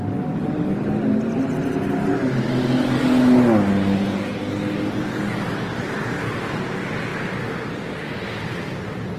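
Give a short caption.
A motor vehicle passing on the street: its engine grows louder.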